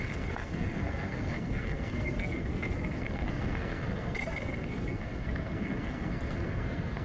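Mountain bike rolling fast down a dirt trail: tyre noise on packed dirt and wind buffeting a helmet-mounted GoPro, with small knocks and rattles from the bike and a thin, steady high whine.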